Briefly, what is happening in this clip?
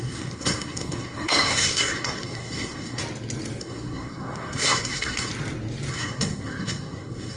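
A metal spoon stirring and tossing chicken fry with curry leaves in a glass bowl, with scattered sharp clinks of the spoon against the glass.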